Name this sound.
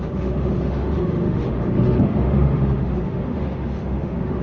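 truck engine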